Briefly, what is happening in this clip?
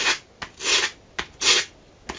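Hand sanding a small wooden part with a sanding block.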